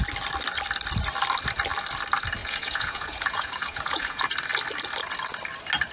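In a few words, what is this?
liquid pouring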